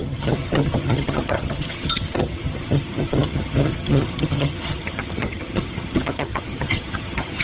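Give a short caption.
Irregular clicks, taps and rustling from hands working a screwdriver and a bundle of wires while reconnecting the cables to a hot tub heater, over a faint steady hum.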